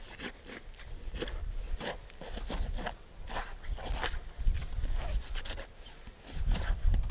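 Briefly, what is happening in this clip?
Knife cutting into a raw whole lamb carcass on a wooden table: repeated short scraping and rubbing strokes, with a few sharper knocks.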